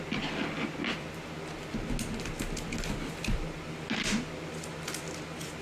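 Light clicks and taps of a plastic chalk palette case being handled and set down on a tabletop, with one louder clatter about four seconds in.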